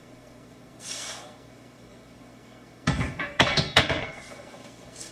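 Two hard exhales on the last bench-press reps, then a loaded barbell racked onto the bench's steel uprights about three seconds in: a quick cluster of loud metal clanks and plate rattles.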